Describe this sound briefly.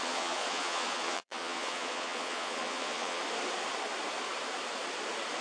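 Steady rushing noise of sea and wind heard from the deck of a ship under way.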